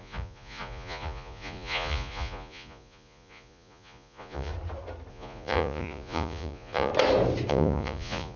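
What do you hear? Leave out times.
A thin sheet of copper being bent and handled over a wooden block on a plank floor: the sheet flexes and rattles, with knocks against the wood.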